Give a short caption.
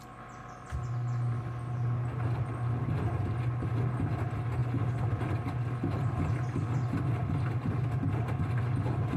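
Enxuta Master 3 front-loading washing machine in its wash cycle.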